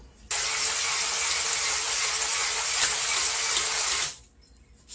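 Power drill spinning an Ammco cylinder hone inside the cast-iron sleeve of a 1989 Suzuki LT250R two-stroke cylinder. It is a steady motor whine with the hiss of the stones scraping the bore. It runs for about four seconds, starting about half a second in, then stops suddenly. This is the last honing pass, taking the remaining rust off the top of the bore.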